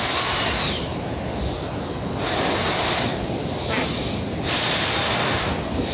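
A person blowing up a 24-inch clear balloon by mouth: faint, airy rushes of breath about every two seconds, three in all, with a light click about four seconds in.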